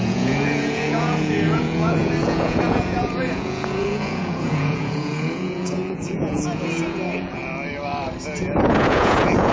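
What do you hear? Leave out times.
Off-road 4x4 engine revving hard under load, its pitch holding, dropping and climbing again as the throttle is worked.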